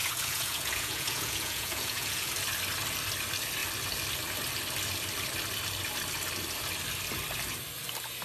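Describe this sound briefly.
Kitchen faucet running into a plastic tub of water in a steel sink, splashing as a pork ham is rubbed and rinsed by gloved hands.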